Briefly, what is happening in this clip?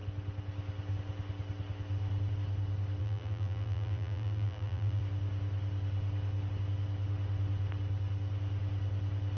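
Steady low electrical hum with a few faint higher tones on an air traffic control radio recording between transmissions.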